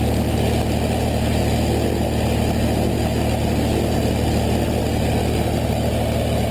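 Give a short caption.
P-51 Mustang's V-12 piston engine idling steadily, propeller turning, as the aircraft taxies slowly.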